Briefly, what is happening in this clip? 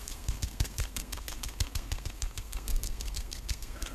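White rubber gloves rubbed and worked together close to a microphone, giving a quick, irregular stream of crinkly clicks and squeaks with soft thumps underneath.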